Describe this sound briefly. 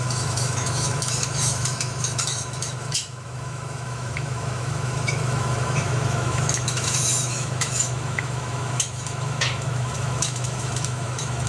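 Metal spatulas scraping and clinking on a hot teppanyaki griddle, with food sizzling, over a steady low hum.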